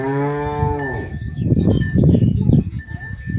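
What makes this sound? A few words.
cow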